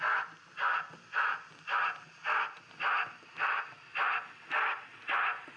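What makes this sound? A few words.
model locomotive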